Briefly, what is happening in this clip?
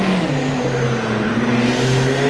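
Race-prepared VW Polo's engine, heard from inside the cabin, pulling hard with the revs held mostly high.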